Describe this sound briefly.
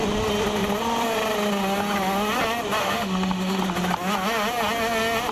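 Onboard sound of a TM KZ10 125cc two-stroke shifter kart engine at racing speed, its pitch climbing hard under acceleration and dropping back again and again as the kart brakes into corners and pulls out of them.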